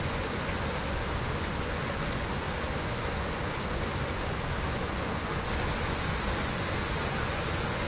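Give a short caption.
Steady flight-deck noise of a Boeing 737-800 in descent: a constant rush of air, heaviest in the low end, with no change through the stretch.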